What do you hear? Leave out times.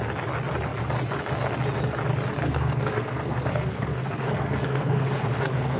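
Small boat outboard motor running steadily, with a constant low hum.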